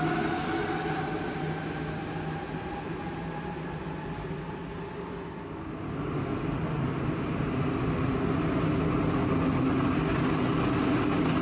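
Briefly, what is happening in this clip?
Alstom rubber-tyred metro train on Santiago Metro Line 2 running through the station with a steady hum.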